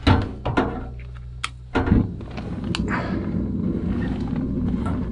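Sharp clicks of a battery-powered electric lighter being worked in freezing cold, then a thump about two seconds in, after which a steady low hiss and hum runs on as a small flame burns.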